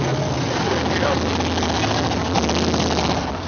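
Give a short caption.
Car engines revving hard and tyres spinning as cars do burnouts on the street, a loud continuous roar of engine and tyre noise, with people shouting over it.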